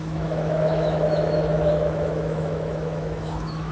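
A person's long, slow breath close to the microphone, lasting about three seconds, taken during a guided breathing exercise. A low steady hum runs underneath.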